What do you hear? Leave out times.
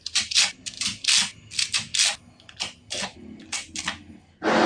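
Small magnetic balls clicking and snapping against each other as rows of them are pressed onto a built-up block, in quick runs of sharp clicks.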